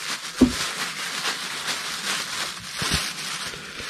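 Hands rummaging through a pile of scrap and a plastic bag, with faint rustling throughout and a short knock about half a second in and a fainter one around three seconds.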